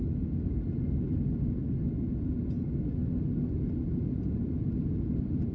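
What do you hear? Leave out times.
Cabin noise of a Boeing 767-400ER on its takeoff roll.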